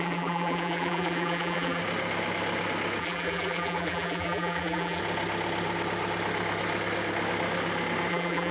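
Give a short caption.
Terex/Fermec backhoe loader's diesel engine idling steadily.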